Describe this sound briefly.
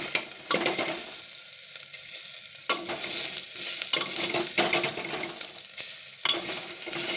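Sliced onions frying and sizzling in mustard oil in an aluminium pressure cooker as they soften toward golden brown.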